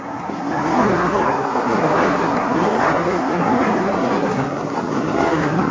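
Jet aircraft in flight: a steady rushing engine noise with no distinct tones, swelling a little about half a second in and then holding level.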